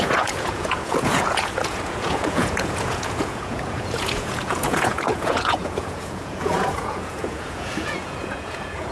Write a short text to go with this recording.
Sea lions close to the fish sellers at Caleta Portales. Recorded by a MS Schoeps CCM41+CCM8